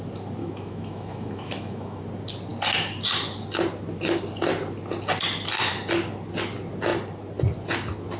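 Crisp crunching of freshly picked raw cucumber being chewed close to the microphone. It starts about two and a half seconds in as a quick run of crunches, two to three a second.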